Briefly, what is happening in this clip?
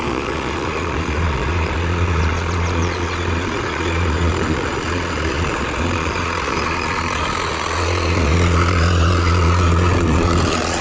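Swaraj 744 FE tractor's three-cylinder diesel engine running steadily.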